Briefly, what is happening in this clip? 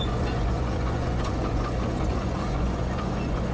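Komatsu D20P bulldozer's diesel engine running steadily while working.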